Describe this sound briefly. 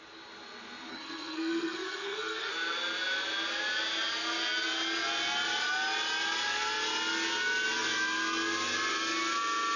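Novakon NM200 CNC mill spindle starting up.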